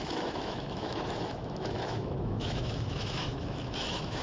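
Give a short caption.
Sea surf washing on the shore, with wind buffeting the microphone in irregular gusts.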